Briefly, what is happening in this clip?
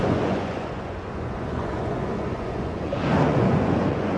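Sea waves breaking and washing up a pebble beach.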